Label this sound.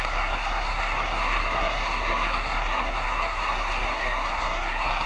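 race car engine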